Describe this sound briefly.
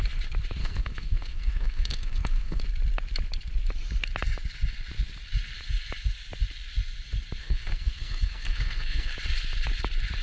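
Mountain bike being ridden over a snowy, slushy and muddy trail: tyres running through slush and mud, with many short knocks and rattles from the bike over bumps, under heavy wind rumble on the microphone.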